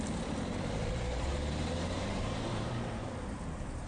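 Car engine running as a car drives off, its pitch shifting slightly, growing a little quieter near the end.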